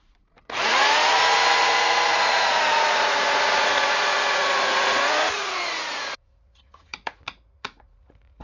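Corded electric chainsaw with a universal series-wound motor whines up to speed and cuts into a log. Near the end its pitch drops as it winds down, and it stops about six seconds in. A few light clicks follow, from a screwdriver working on the saw's plastic housing.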